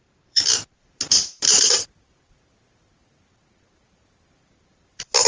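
Reed calligraphy pen (qalam) scratching across paper as it draws a letter: three short scratches about half a second in, then a quicker run of scratching near the end.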